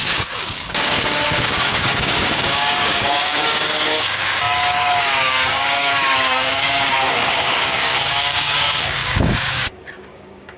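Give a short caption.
Corded angle grinder with a thin cutting disc slicing slots into a sheet-metal strip, the motor whine wavering and dipping as the disc bites the metal.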